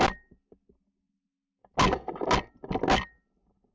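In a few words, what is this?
shotgun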